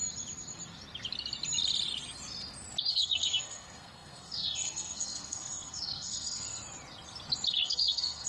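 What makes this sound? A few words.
songbird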